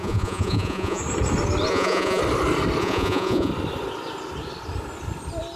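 Motor scooter engine passing close by, growing louder as it approaches and fading as it rides away.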